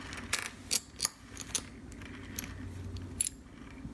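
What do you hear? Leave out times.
Irregular small clicks and taps of carburetor parts being handled and pulled apart on a stone countertop: the diaphragm cover, gasket and diaphragm plates separating, with small steel screws clicking against the stone.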